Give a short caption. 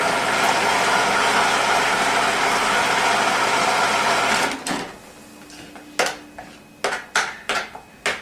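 A spoon clicking and scraping against the plastic bowl of a food processor.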